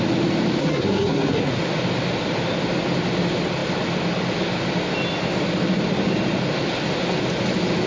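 Dense motorbike traffic: many small motorcycle engines running together in a steady drone as the bikes creep forward.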